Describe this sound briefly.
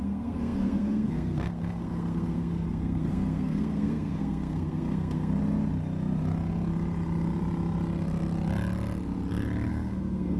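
ATV engine running, its pitch rising and falling with the throttle, with a few knocks and rattles.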